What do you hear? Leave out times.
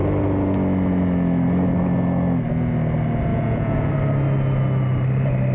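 Honda Africa Twin twin-cylinder motorcycle engine under way, heard close up with wind rushing on the microphone. Its pitch climbs and drops over and over as the rider opens and closes the throttle and changes gear.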